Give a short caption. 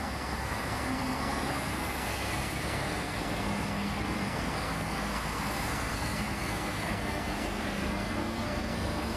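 SNCF X 73500 diesel railcar running on the track beside the platform.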